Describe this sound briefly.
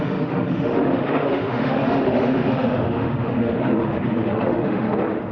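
MiG-29 fighter jet flying a display pass, its twin turbofan engines making a loud, continuous jet noise.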